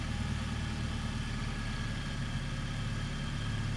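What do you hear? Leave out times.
Car engine idling steadily, heard from beside the open engine bay.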